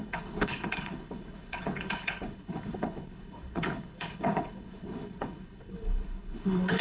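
Scattered light clicks and knocks of objects being handled, then a louder clattering rustle about six and a half seconds in.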